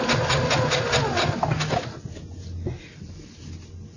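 Brother electric sewing machine stitching, with rapid, even needle strokes that stop about two seconds in. A single small click follows about a second later.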